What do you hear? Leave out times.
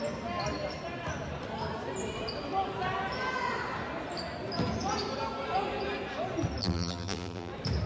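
A basketball being dribbled on a hardwood gym floor during a game, with players' voices calling out throughout.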